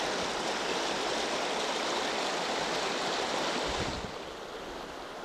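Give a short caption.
Steady rush of shallow river rapids.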